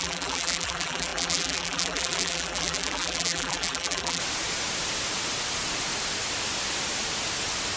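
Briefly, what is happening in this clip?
Loud, steady static hiss, even and unchanging, with no tones, breaks or other sounds in it.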